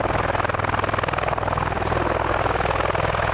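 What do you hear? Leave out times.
MV-22 Osprey tiltrotor running steadily, a low beat from its proprotors under a broad rush from its turboshaft engines.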